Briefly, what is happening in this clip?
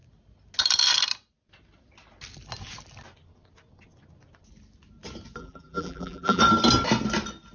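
A string of short, separate handling sounds with silent gaps between them: clinks, knocks and taps of shellfish, pottery and dishes.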